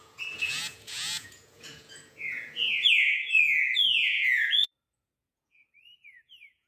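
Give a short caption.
A caged trinca-ferro (green-winged saltator) singing loud phrases, five in all, each a quick run of four or five downslurred whistled notes.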